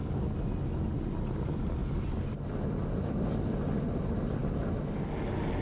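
Inside the cab of a 1997 Ford F-250 pickup at highway speed: steady engine, tyre and wind noise, mostly a low rumble.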